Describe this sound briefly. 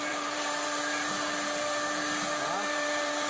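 Three-spindle CNC router running, its spindle giving a steady whine in several pitches over a constant rushing noise as it routes a wood board.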